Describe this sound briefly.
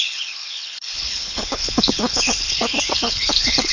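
Small birds chirping.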